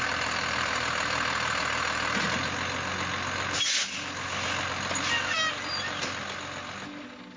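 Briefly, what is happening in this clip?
Cummins 5.9 diesel engine of a 1992 Blue Bird school bus running as the bus is driven, heard from the cab.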